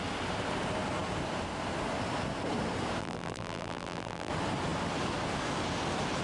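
Steady city street traffic noise, with wind rumbling on the microphone.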